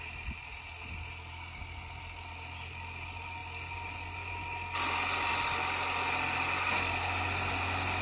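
Farm tractor's diesel engine running steadily under load as it works a field, a constant low drone. It becomes louder and fuller about halfway through.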